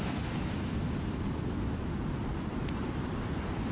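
Heavy ocean surf on a strong rising tide breaking and washing up the beach, with wind buffeting the microphone: a steady, deep rush of noise.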